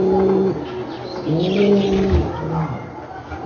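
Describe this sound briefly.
A pigeon cooing in long, low, arching notes: two clear coos.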